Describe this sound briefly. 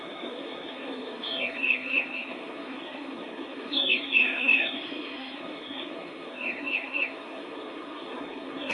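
Small songbirds chirping in woodland.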